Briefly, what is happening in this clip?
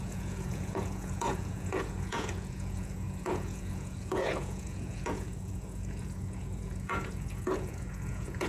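Cucumber and carrot sticks sizzling in oil in a nonstick frying pan.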